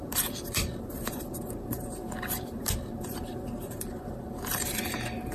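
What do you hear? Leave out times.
1994 Donruss Triple Play baseball cards being flipped through by hand: a soft rustle of card stock sliding over card, broken by a few sharp snaps as cards are peeled off the stack.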